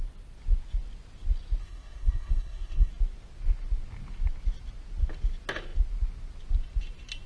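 Small metal engine parts being handled: a sharp metallic click about five and a half seconds in and a short ringing clink near the end. Soft low thumps repeat irregularly, a few a second, throughout.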